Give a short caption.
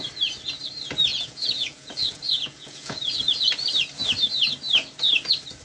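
A flock of young chicks peeping continuously: many short, high calls that slide downward, overlapping without a break, with scattered soft clicks among them.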